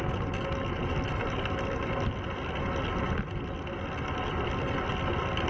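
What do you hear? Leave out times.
Road bike rolling at speed on asphalt: steady rushing of wind over a handlebar-mounted camera mixed with tyre roar and a constant hum.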